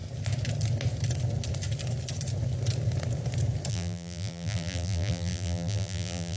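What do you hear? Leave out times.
Wood fire crackling in a fireplace: frequent irregular pops and snaps from the burning logs over a steady low rumble.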